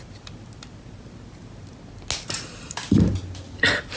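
A few separate sharp clicks and knocks from small metal jewelry parts, beginning about two seconds in, with the loudest knock about three seconds in.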